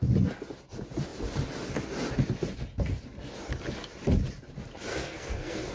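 Cardboard box scraping and rustling as a 100-pound heavy punching bag is slid out of it, with a thump near the start and another about four seconds in.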